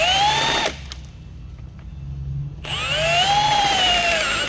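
Electric drill cutting into the lead terminal post of a new industrial battery cell, dressing the post so the connecting strap fits on well. It runs twice, first for under a second and then for about two seconds, the whine rising as it spins up. The first run cuts off sharply and the second sags in pitch before stopping.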